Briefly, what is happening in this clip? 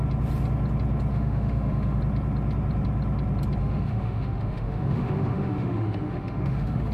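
Semi truck's diesel engine pulling a loaded rig uphill, heard from inside the cab as a steady low drone.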